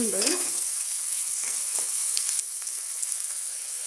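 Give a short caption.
Chopped onions, garlic and turmeric frying in hot oil in a metal kadai, with a steady sizzle.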